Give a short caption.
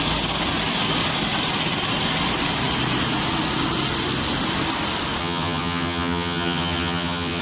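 Steady machinery noise from a running corn-puff snack extrusion production line.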